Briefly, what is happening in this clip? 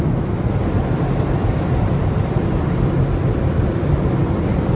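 Steady cabin noise of a Boeing 787 in flight at altitude: a low, even rush of airflow and engine drone.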